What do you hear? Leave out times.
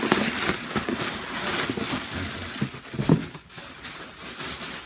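Packaging rustling and crinkling continuously as a shipping box is unpacked by hand.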